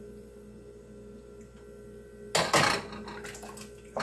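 Hot beef stock poured from a saucepan into a stainless steel soup pot, with a short splash about halfway through. Near the end comes a brief clatter of the metal pan being handled on the stove. A faint steady hum runs underneath.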